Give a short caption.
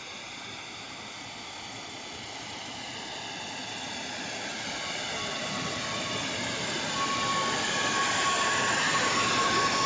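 Narrow-gauge steam locomotive hauling a train of wooden carriages, approaching and passing close by. It grows steadily louder, from faint to loud.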